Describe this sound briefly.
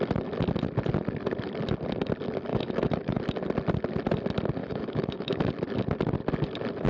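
Road bicycle juddering over cobblestones, with the bike and the camera mounted on it rattling in a dense, continuous clatter.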